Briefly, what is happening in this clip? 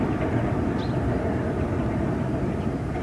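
Distant freight train hauled by an MLW MX627 diesel locomotive running across a steel trestle viaduct.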